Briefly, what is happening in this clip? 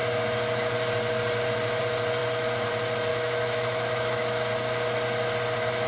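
Milling machine running steadily.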